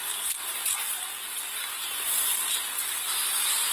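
Steady hiss with rustling and a few short clicks, picked up by a police body camera's microphone as the wearer moves and turns.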